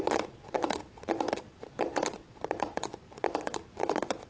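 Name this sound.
scissors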